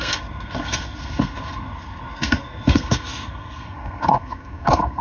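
Scattered clicks and knocks from hand tools and metal parts being handled, with a sharp knock near the end.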